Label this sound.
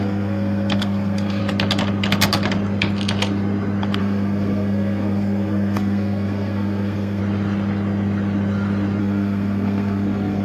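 hum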